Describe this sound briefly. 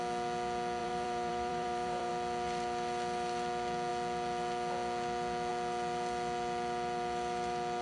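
Hobart TIG welder arc running steadily on a steel rock slider tube: a constant hum made of several steady tones that does not change in level or pitch.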